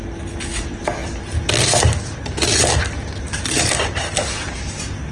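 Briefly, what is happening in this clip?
Kitchen knife chopping an onion on a wooden cutting board: a series of irregular sharp knife strikes against the board.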